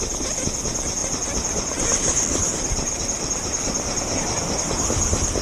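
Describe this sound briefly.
Wind and small waves on open lake water, with a steady high-pitched hiss throughout.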